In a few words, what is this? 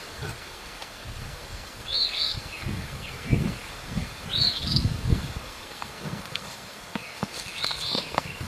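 bird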